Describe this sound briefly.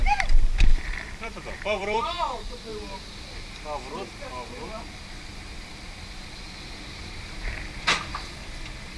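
Semi-automatic carbine fired in single, deliberate shots in an indoor range.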